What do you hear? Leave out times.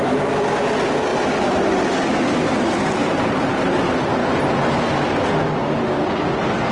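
A pack of dirt-track race trucks running at speed. Several engines sound at once as a loud, continuous drone whose pitch wavers as they work around the oval.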